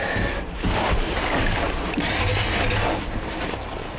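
Rustling and handling noise: a hiss that swells about a second in and again for a second or so in the middle, then eases off.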